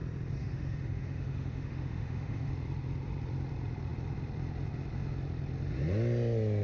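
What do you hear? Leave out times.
BMW S1000R's inline four-cylinder engine idling steadily at a standstill.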